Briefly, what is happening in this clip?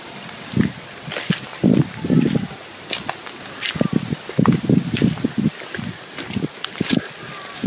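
Footsteps walking through long grass and leaf litter.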